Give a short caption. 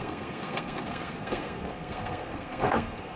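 Footsteps and creaks on a bamboo walkway: a few irregular knocks.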